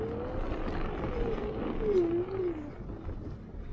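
NIU KQI 2 Pro electric scooter's motor whining while riding over rough ground: the whine climbs in pitch, wavers, dips and fades out near the end as the speed changes. A rough rumble of noise runs underneath.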